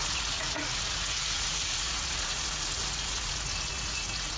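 Spinach and potato curry sizzling faintly and steadily in the pan, with a single light tap about three-quarters of a second in.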